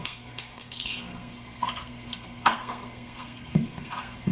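5 mm hex key turning in the pinch bolts of a Shimano crank arm as they are loosened, giving scattered light metallic clicks and scrapes.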